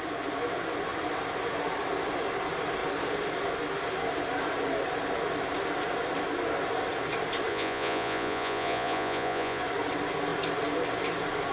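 A steady, rumbling outdoor background din with no speech. A few light clicks come through in the second half.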